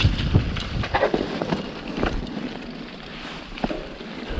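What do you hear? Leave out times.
Mountain bike running fast down a dirt trail: wind buffets the microphone while the tyres and frame rattle and knock over the bumps.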